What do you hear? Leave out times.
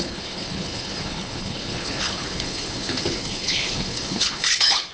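Egg and bread frying in oil on a hot pan, a steady low sizzle.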